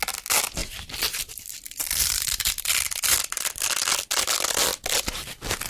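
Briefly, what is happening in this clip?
Hook-and-loop fastener circles being peeled apart over and over close to the microphone: a crunchy, crackling rip with each pull, broken by a few short pauses.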